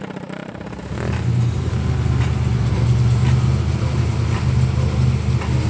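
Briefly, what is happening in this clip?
Minibike engine revving and running hard, rising and holding at high speed, dropping away and coming back as the bike pulls off.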